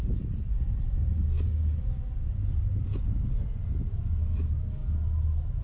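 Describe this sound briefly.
A steel cleaver chopping lemongrass on a round wooden chopping block.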